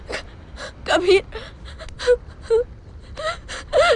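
A woman crying hard: a string of short sobs and gasping, wailing cries with a wavering pitch.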